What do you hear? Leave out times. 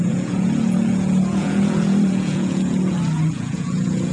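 Road traffic of cars and motorcycles driving over a busy level crossing, engines running as they pass.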